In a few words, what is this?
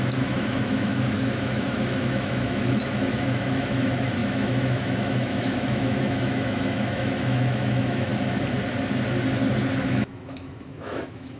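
kitchen fan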